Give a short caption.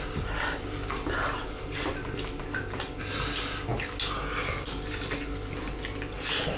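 Close-miked eating by hand: fingers pressing and mixing rice and fish against ceramic plates, with wet chewing and mouth sounds in small irregular clicks, over a steady faint hum.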